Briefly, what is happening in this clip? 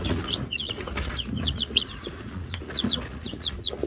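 A brood of Wyandotte chicks peeping continually, many short high peeps overlapping, with light rustling and tapping as they scratch and peck in the wood shavings and at the feeder.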